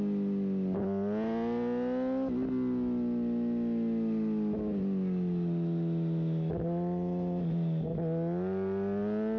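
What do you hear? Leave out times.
Suzuki GSX-R1000R inline-four sport-bike engine under way, its pitch rising and falling through the gears with several quick swoops of revs.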